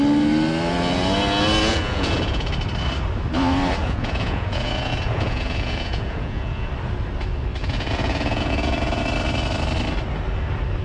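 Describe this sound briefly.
On-board sound of a dirt bike engine being ridden.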